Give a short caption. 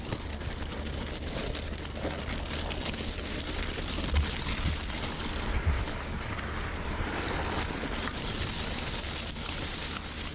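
Bicycle tyres rolling over beach pebbles: a steady crunching clatter of stones shifting under the wheels, with a low rumble underneath.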